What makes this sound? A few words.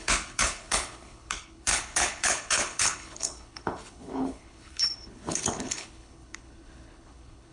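hammer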